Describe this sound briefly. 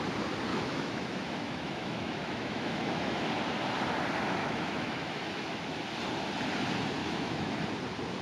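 Ocean surf.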